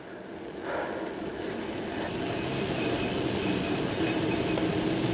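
Steady rushing vehicle noise that builds up about half a second in and then holds, with a faint steady hum running through it.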